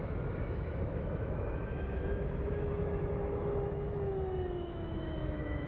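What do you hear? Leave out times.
C-17 Globemaster III's four Pratt & Whitney F117 turbofans at takeoff power: a steady jet roar with a heavy low rumble as the transport climbs out.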